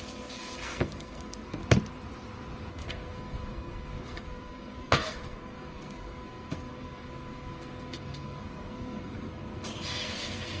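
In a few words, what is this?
garden hose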